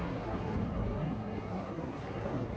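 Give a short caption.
Road and engine noise inside a moving Mercedes taxi.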